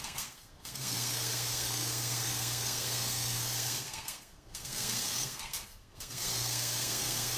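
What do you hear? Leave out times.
Juki AMS computer-controlled pattern sewing machine stitching a design through leather.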